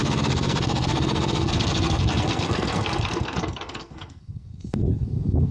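Motor Sich walk-behind tractor's engine running steadily, its sound dying away about four seconds in. Irregular low thumps follow near the end.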